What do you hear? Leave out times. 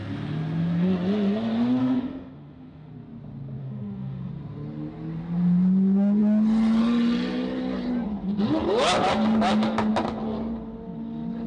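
Lamborghini Aventador SV's V12 with a Capristo exhaust, running at low revs while cruising.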